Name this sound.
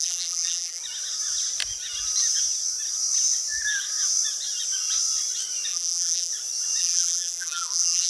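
birds and insects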